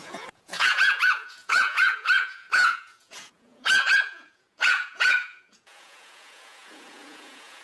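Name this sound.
dog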